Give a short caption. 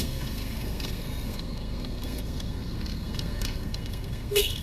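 Steady engine and road rumble heard inside a car's cabin as it drives slowly.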